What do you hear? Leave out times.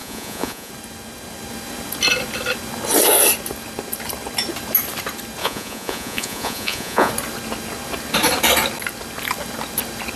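A person eating a meal of sliced boiled meat and beef bone soup: chewing, with scattered clicks of chopsticks and a spoon against porcelain bowls and a few louder short sounds.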